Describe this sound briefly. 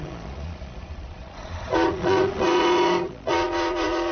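Big rig air horn sounding a chord in a series of blasts: two short toots.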